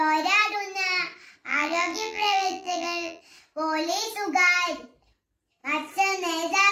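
A small girl's voice reciting in Malayalam in short, high-pitched phrases, with a pause a little past halfway.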